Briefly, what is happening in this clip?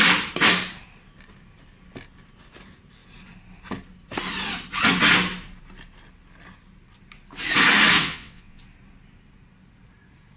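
Cardboard packaging rustling and scraping as parts are pulled out of a box with a moulded pulp tray.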